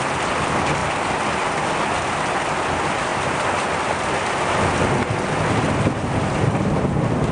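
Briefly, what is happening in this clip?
Torrential rain mixed with hail pouring down in a steady, dense hiss.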